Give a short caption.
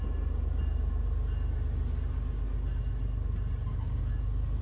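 A train running on the tracks.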